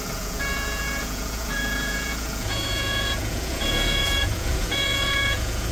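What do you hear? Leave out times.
Ambulance reversing alarm.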